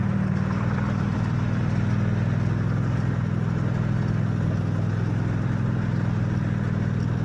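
Small riding-mower engine on a homemade tracked lawnmower running steadily at an even speed as the machine drives along.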